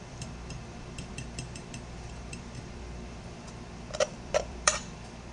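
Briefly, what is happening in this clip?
Utensils and dishware handled while plating food: a run of light clicks.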